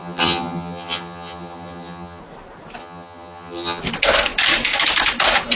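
Typing on a computer keyboard: a quick run of keystrokes over the last two seconds, after a single click about half a second in.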